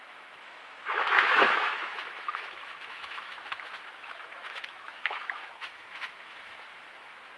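Black bear splashing in a shallow muddy pool: a burst of sloshing water about a second in, then scattered smaller splashes and clicks as it moves about in the water.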